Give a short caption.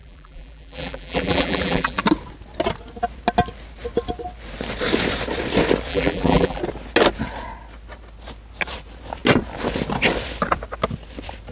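Snow crunching and scraping in irregular bursts, as snow is cut, handled and packed into igloo blocks.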